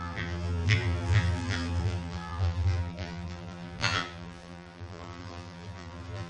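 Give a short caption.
Wooden spoon stirring thick brownie batter in a stainless steel bowl, scraping around the metal.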